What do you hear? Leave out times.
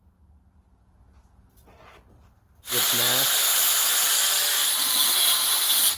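Woodworking sounds.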